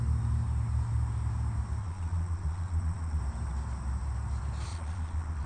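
Outdoor insects, such as crickets, trilling steadily at a high pitch over a low rumble, with a book page being turned near the end.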